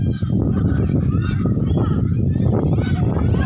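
Several children's voices shouting and calling over one another, high and overlapping, over a steady low rumble.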